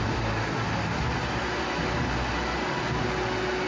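Steady fan hum and hiss, with a faint steady tone joining about halfway through.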